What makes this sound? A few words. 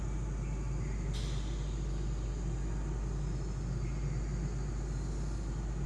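chalk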